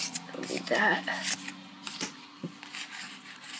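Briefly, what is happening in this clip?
Foil wrapper of a Pokémon trading card booster pack being torn open and crinkled by hand.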